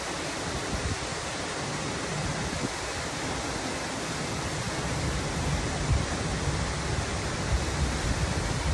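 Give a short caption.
Waterfall pouring into a rocky pool: a steady, dense rush of falling water.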